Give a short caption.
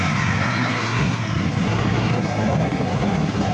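1972 Ski-Doo Olympique snowmobile's two-stroke engine running under way, its note rising and falling repeatedly with the throttle.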